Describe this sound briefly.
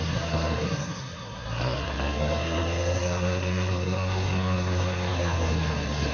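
Caterpillar D6R XL bulldozer's diesel engine running hard as it pushes soil with its blade, with a high whine over the low drone.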